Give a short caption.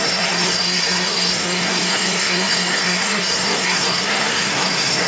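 Gulfstream IV's twin Rolls-Royce Tay turbofans at takeoff power: steady, loud jet noise with a high whine.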